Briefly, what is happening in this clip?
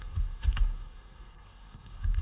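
Scattered clicks of a computer keyboard and mouse: a handful of single keystrokes and button presses with pauses between, some with a dull thud on the desk.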